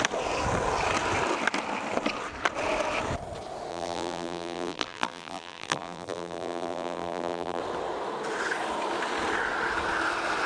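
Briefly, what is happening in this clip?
Skateboard wheels rolling over asphalt and pavement in a steady rumble.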